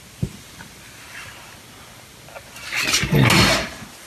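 Kayline vinyl soft-top door on a Jeep CJ5 being handled: a couple of faint clicks near the start, then rustling that builds to a sharp clack about three and a half seconds in, as the door and its latch are worked.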